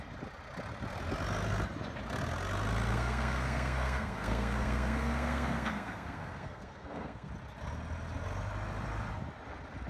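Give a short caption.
John Deere 210LE skip loader's engine running under load as the loader bucket is raised and the machine is driven.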